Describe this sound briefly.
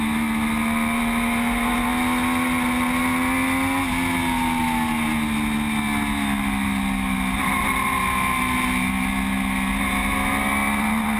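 Onboard sound of a Triumph Daytona 675's three-cylinder engine at racing speed. The engine note climbs and falls with throttle and gearshifts.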